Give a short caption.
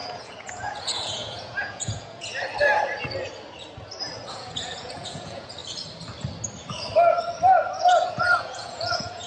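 Basketball being dribbled on a hardwood court.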